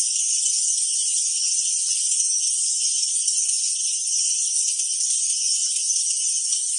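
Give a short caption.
Steady, high-pitched buzzing of a tropical insect chorus that runs without a break. A few soft low thuds come through it.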